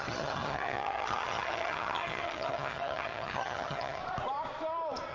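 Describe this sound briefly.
Basketball game in a gym: the ball dribbling on a hardwood court and sneakers squeaking, under a steady hubbub of voices from players and spectators.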